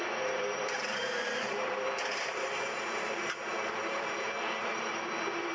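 A handheld starter whirring in two short runs at the rear of a Champ Car, ending in a click, over a steady loud drone of pit-lane engines and equipment.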